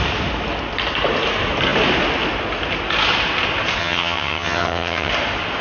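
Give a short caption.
Ice hockey play: a steady wash of skates on the ice, with several sharp clacks of sticks and puck.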